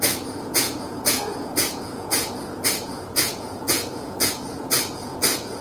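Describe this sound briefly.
Bhastrika pranayama (bellows breath).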